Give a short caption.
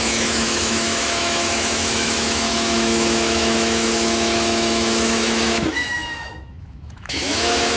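Pressure washer's motor and pump running steadily with a hum and the hiss of the water jet on the tiles.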